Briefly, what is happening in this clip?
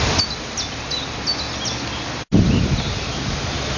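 Steady outdoor hiss of woodland ambience.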